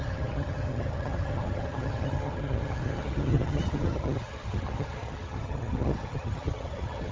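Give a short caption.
Tracked excavator's diesel engine working under load as the machine climbs a steep soil heap.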